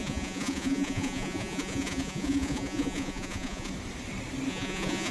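Violent storm wind and driving rain, a loud steady rush with a low drone that swells and fades every second or so.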